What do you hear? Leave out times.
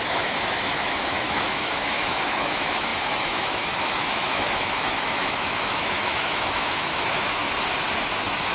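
Waterfall.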